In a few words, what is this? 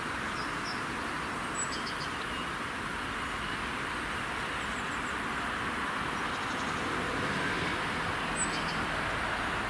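diesel train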